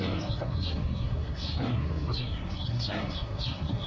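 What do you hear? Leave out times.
Chickens clucking among many quick, high, falling chirps, over a steady low hum.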